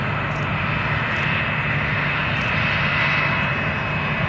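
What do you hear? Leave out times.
Twin TF34 turbofan engines of A-10 Thunderbolt II jets running on the airfield: a steady rush of jet noise with a high whine that swells and fades as the aircraft move.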